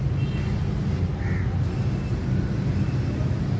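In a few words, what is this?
crow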